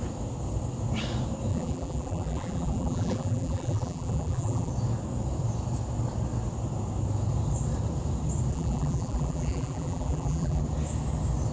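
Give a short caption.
Steady low background rumble with a constant high, thin whine and a few faint scattered clicks.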